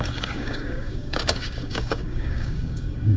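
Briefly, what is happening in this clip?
Plastic DVD cases and a disc being handled: scattered sharp clicks and taps over a steady low hum.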